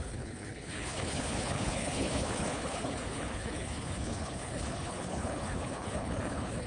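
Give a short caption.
Sea waves washing steadily, with wind buffeting the microphone.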